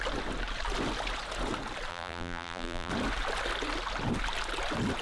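Shallow, gravel-bottomed stream flowing in a lively current, with irregular splashes as it rushes around a wading boot standing in it.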